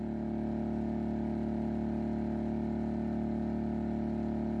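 Heomaito HMT3500iD inverter generator's engine running steadily on propane with eco mode off, holding an even speed under a heavy load of about 3,100 watts from two electric heaters.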